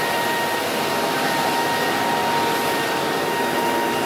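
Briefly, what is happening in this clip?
Electric walk-behind drum floor sander, belt-driven with a dust-collection bag, running steadily as it sands an old solid-wood parquet floor down to bare wood: a loud, even grinding noise with a steady high whine.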